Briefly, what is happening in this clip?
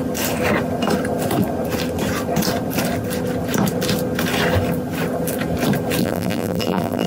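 Metal fork clinking and scraping against a glass mixing bowl while stirring cake batter by hand.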